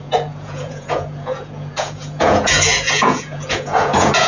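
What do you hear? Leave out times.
Kitchen utensils clattering: scattered knocks and clinks.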